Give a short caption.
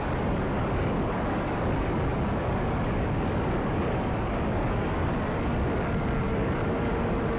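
Firebird Stratos RC plane's electric motor and propeller whining under heavy wind rush on the onboard camera's microphone.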